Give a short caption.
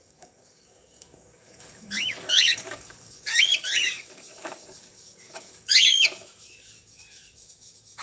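Young cockatiels calling.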